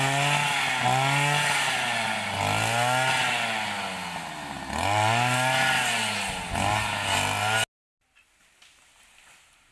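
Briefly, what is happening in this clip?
Petrol brush cutter's engine running in tall grass, revving up and dropping back again and again.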